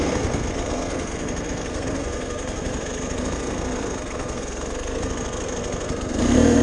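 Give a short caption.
Enduro motorcycle engine heard from on the bike, running under load on a rough dirt trail.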